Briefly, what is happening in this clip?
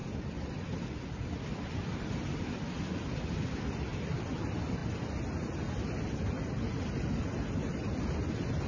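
Steady rushing roar of a mudflow, a torrent of muddy water carrying rocks, with rain falling.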